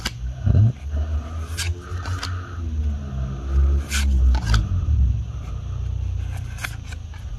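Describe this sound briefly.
Pokémon trading cards being handled and slid one behind another in a hand-held stack. There are several sharp clicks as the card edges snap past each other, over soft rubbing and low handling noise.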